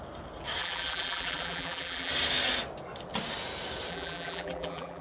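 Power drill driving drywall screws up into a sheetrock ceiling patch, running in two stretches of about two seconds each with a short pause between.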